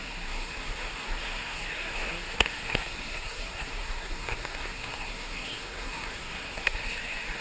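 Distant 1250 kV electric motor and propeller of a Durafly T-28 Trojan RC plane flying flat out: a faint whine that rises in pitch as the plane approaches and drops as it moves away, twice over. A few short sharp ticks stand out briefly, about three seconds in and again about seven seconds in.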